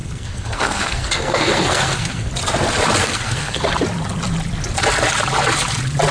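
Water sloshing and splashing around a small boat's hull in irregular spells, over a low steady rumble.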